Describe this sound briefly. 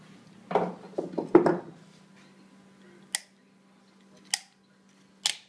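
Plastic case of a 6-volt lantern battery being pried and snapped open with a screwdriver and pliers in a bench vice: a series of separate sharp cracks and clicks.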